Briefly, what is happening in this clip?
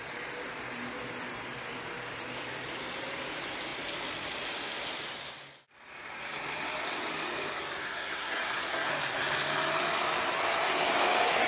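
Lionel O-gauge F3 diesel locomotives and passenger cars running on three-rail track: a steady rumble of wheels on rail with a faint motor hum.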